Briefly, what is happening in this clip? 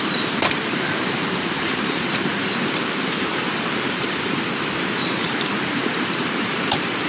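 Outdoor ambience: a steady hiss with small birds chirping and trilling now and then. About six sharp knocks fall at irregular intervals.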